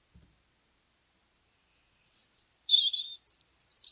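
A short recorded birdsong sound file playing back on a computer, starting about two seconds in: quick high chirps, then a lower trill, then more chirps.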